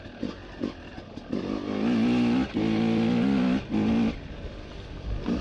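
Yamaha dirt bike engine heard from the rider's camera: a few short throttle blips, then held open loud for about two and a half seconds with a couple of brief chops, then backed off.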